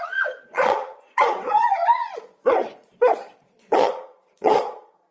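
Dog vocalising: a wavering, crying yowl at the start, then a run of about seven loud barks, roughly one every two-thirds of a second, that stop about five seconds in.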